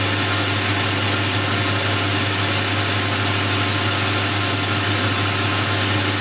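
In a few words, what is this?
lathe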